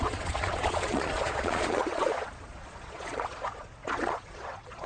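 Shallow shore water splashing and sloshing as a toy is dunked and swished through it; about two seconds in the sound cuts to a quieter water sound with a few soft swells.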